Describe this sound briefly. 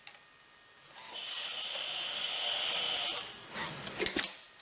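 ABB YuMi dual-arm robot work cell running a repeating cycle.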